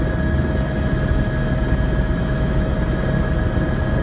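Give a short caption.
Steady low rumble of a helicopter's engine and rotor heard from inside the aircraft, with two steady high tones over it.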